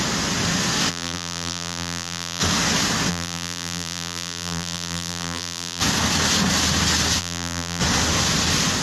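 Steady rush of heavy rain and flood water heard inside a moving vehicle's cabin, over a low engine and road rumble, with a light knock about every second and a half as the windshield wiper sweeps.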